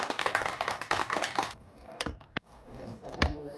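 Rapid clapping of hands that stops about one and a half seconds in. After it come a few soft knocks and crunches as a knife cuts into the crust of the baked brioche.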